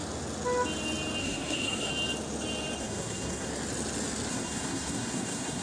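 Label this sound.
vehicle horn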